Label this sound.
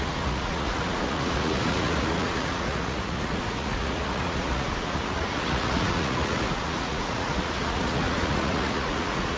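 surf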